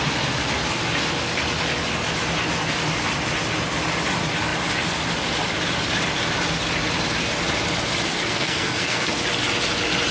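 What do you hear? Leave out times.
Steady splashing of a pool water feature: a sheet of water spilling from a low stone wall into a swimming pool.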